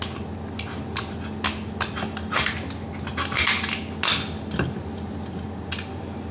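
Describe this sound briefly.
Knife blade scraping and cutting the insulation off a small transformer's copper winding, in short, sharp strokes that come in irregular runs with brief pauses, over a faint steady hum.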